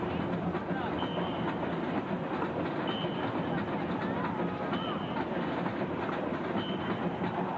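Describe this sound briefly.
A marching band playing in a large stadium, picked up loud and dense on a camcorder microphone.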